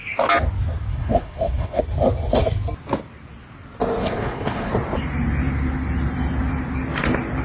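Fresh cashew nuts being split on an upright knife blade and dropped into a metal bowl: irregular small clicks and knocks, with one louder knock under half a second in. Insects keep up a steady high buzz throughout, which grows suddenly louder about three and a half seconds in, with a single sharp knock near the end.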